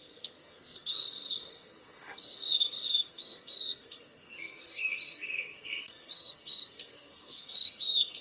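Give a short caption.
Male blue-and-white flycatcher singing.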